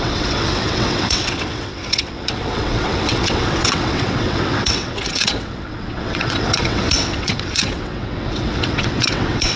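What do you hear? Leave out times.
Two-way angle-adjusting device being worked by hand: many sharp metallic clicks, irregularly spaced and some in quick pairs. Each click comes as the load on the lever is released and the mechanism lets the arm step forward; under load it holds.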